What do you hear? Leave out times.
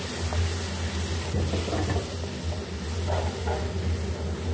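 Wet spice paste sizzling in hot oil in a metal pan as a wooden spoon stirs it.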